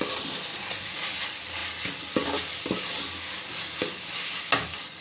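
Boiled potatoes being stirred and mashed into masala frying in a steel pot with a steel ladle: a steady sizzle, broken by several scrapes and knocks of the ladle against the pot. The sharpest knock comes near the end.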